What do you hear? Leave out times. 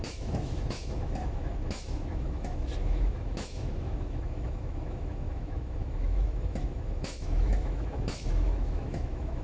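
A hose-fed grease gun being worked on the lowbed trailer's suspension grease fittings, giving short hissing, clicking bursts at uneven intervals, about fifteen in all. Under it runs a steady low rumble.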